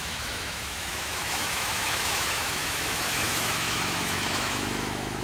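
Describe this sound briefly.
Small waves washing on a sandy shore.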